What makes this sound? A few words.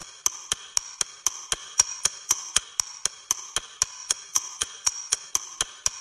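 ticking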